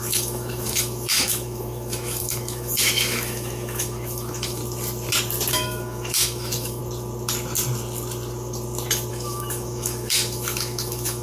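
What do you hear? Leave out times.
Scattered light clinks of cutlery against ceramic plates during a meal, a dozen or so sharp isolated clicks, over a steady low hum.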